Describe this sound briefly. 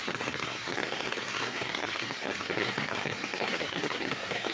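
Heavy rain pouring steadily onto flooded ground and standing puddles, a dense, even patter.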